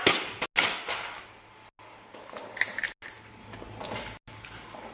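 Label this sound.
paper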